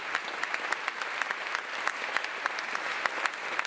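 Audience applauding: many people clapping, steady and dense.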